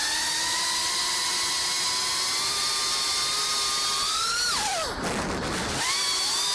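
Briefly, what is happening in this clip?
FPV racing quadcopter's brushless motors and propellers whining steadily over rushing air.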